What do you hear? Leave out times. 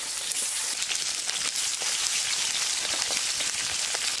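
Pieces of fish sizzling and crackling as they fry in hot oil in a steel kadai, stirred and turned with a spatula.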